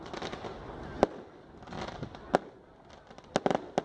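Aerial firework shells bursting: a sharp bang about a second in, another about two and a half seconds in, then a quick run of four or five bangs near the end, with fainter crackling in between.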